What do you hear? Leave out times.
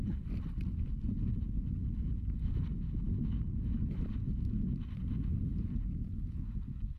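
Wind buffeting a GoPro Hero 4's microphone: a loud, steady low rumble with faint clicks and knocks scattered through it.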